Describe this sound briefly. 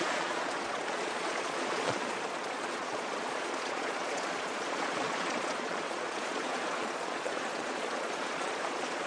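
A shallow river rushing steadily over rocks in riffles.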